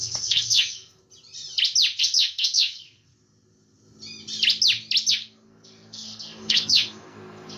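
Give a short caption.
Caged ciblek (bar-winged prinia) of the pale 'semi-crystal' colour form singing steadily.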